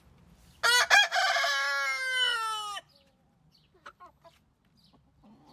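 Rooster crowing once, starting about a second in: a few short notes, then a long held note that sinks in pitch and cuts off about two seconds later. Afterwards, faint short clucks from the hens.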